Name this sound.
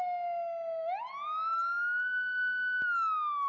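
siren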